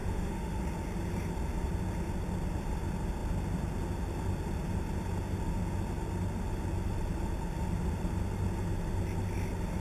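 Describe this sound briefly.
Piston engine and propeller of a single-engine high-wing light aircraft droning steadily in flight, heard from inside the cabin.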